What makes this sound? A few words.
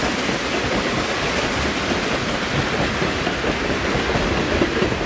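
steam train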